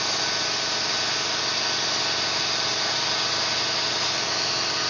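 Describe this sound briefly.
CNC plasma torch cutting steel plate: a steady loud hiss from the arc and its air jet.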